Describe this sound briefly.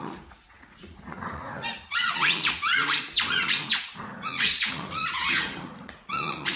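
German Shepherd and Belgian Malinois puppy playing tug over a toy: a near-constant stream of high-pitched squeaks and squeals.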